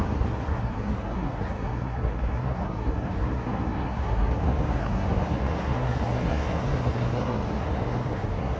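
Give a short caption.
Road traffic on a wide multi-lane road.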